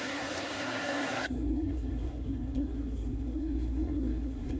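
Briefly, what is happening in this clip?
Mini excavator's diesel engine running steadily while the bucket rakes through weeds and brush, with crackling of plants at times.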